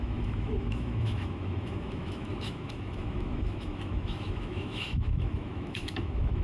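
Scissors snipping through thin paper strips: short, scattered snips, with a quick run of two or three about five and a half seconds in. There are a couple of dull knocks just after five seconds.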